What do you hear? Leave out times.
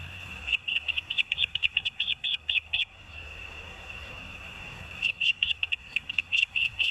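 Osprey calling.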